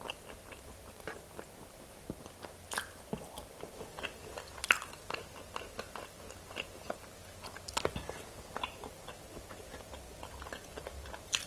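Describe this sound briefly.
Close-up chewing of firm boiled velvet bean (mucuna) seeds, with short sharp mouth clicks at irregular intervals.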